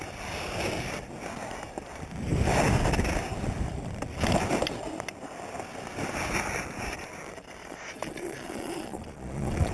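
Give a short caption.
Skis sliding and scraping through loose snow, with wind on the action camera's microphone. It is a rushing noise that swells and fades several times.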